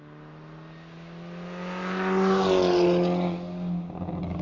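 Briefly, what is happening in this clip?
Volkswagen Mk6 GTI's turbocharged four-cylinder, breathing through a 3-inch CTS downpipe and 2.5-inch Rev9 cat-back exhaust with resonators, driving past under power with a zingy, high-pitched exhaust note.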